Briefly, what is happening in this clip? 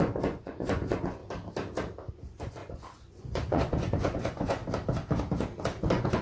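Paint-covered rubber balloon pressed and dabbed quickly over and over onto a wet acrylic canvas, making fast sticky tapping and rubbing.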